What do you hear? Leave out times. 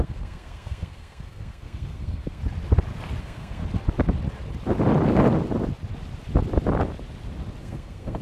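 Wind buffeting the microphone in uneven gusts, over surf washing and breaking against the boulders of a rock jetty.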